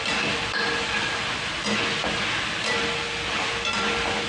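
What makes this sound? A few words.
stirring wok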